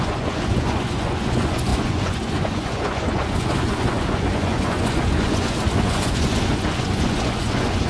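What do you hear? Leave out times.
Large hot spring gurgling constantly: a steady, dense churn of water, heaviest in the low range, without breaks.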